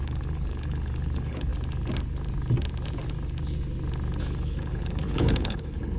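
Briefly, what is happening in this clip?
Engine running steadily with a low rumble.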